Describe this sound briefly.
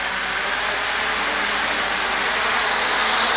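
Small quadcopter's electric motors and propellers whirring with a steady high whine.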